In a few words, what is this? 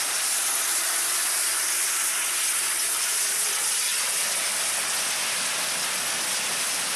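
tractor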